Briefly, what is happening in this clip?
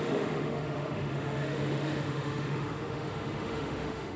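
Truck engine heard from inside the cab, driving and going through gears. The revs climb and drop back several times, and each pull carries a high whistle that rises and falls away.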